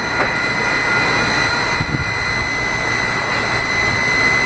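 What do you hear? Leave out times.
Kinki Sharyo light rail car standing at a station with its sliding doors working.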